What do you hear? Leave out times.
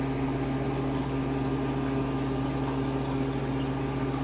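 Aquarium air pump and bubbler running: a steady hum with the gurgle of bubbling water.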